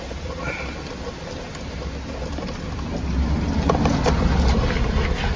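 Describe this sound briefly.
A small 5/16 socket driver clicking against metal as a screw on an engine's spark-plug cover is tightened by hand.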